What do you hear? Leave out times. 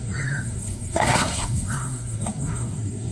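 A hooked fish splashing at the water's surface against a bent rod.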